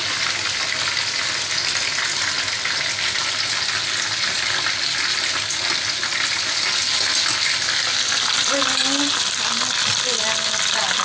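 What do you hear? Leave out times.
Marinated chicken pieces frying in hot oil in a pan: a steady sizzle.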